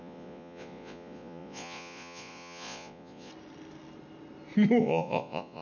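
The Sony DSR-80 DVCAM deck's tape-loading mechanism whirs for about a second, with clicks, as the cassette is drawn in and threaded, over a steady low hum. About a second before the end comes a short wordless voice sound, then a few light clicks.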